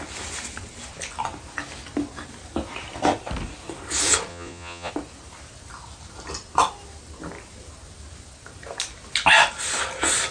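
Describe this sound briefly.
Close-miked mukbang eating sounds: a person chewing and smacking a spicy meal of tambusu and rice.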